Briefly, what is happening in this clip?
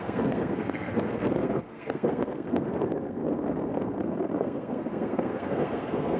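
Single-engine floatplane's piston engine and propeller running at low power on the water.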